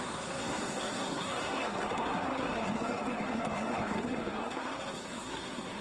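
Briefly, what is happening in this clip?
Electric stone mill running.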